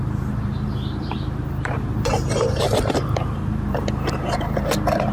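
Irregular clicks, rustles and scrapes of footsteps in grass and a handheld camera being moved, starting about one and a half seconds in, over a steady low hum.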